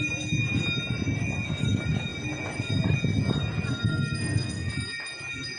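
Bells ringing on without a break, several steady high tones held together over a dense, irregular low rumble.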